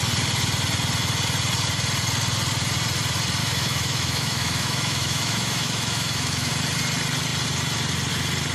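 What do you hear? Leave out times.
Diesel engine of an Inari crawler combine harvester running steadily as the machine drives on its tracks.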